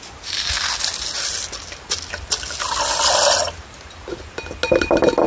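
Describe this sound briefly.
Small cut pieces of gold-plated connectors poured from a plastic cup into a glass beaker of water.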